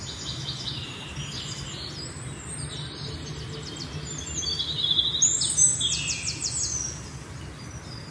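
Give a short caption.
Several woodland birds singing and calling, with high twittering phrases throughout.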